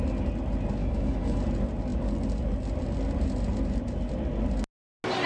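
Steady low rumble of a moving passenger train, heard inside the carriage. It cuts off abruptly about four and a half seconds in and gives way to café noise.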